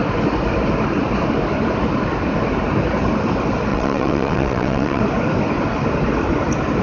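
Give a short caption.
Steady, unchanging noise from the onboard equipment of an R160A subway car standing still, with no wheel or track sounds.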